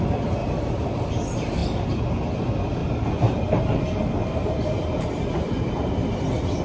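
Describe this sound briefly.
Interior of a Kawasaki C151 metro car running at speed.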